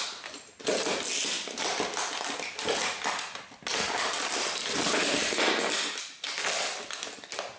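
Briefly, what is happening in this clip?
Dr. Martens Jadon platform boots stomping on and grinding a Bugatti model toy car that is already in pieces: continuous crunching, cracking and clattering of breaking parts and scattering fragments. The stomping stops briefly a few times.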